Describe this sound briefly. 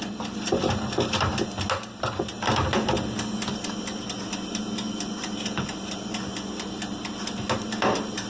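Scattered light taps and clicks of raw potato slices being picked up and set down one at a time on a metal baking pan, in small clusters with pauses between, over a steady low hum.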